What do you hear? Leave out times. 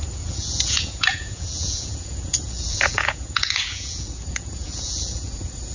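Steady high-pitched insect chorus with a few faint bird chirps.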